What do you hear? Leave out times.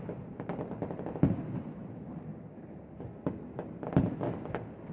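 Fireworks display.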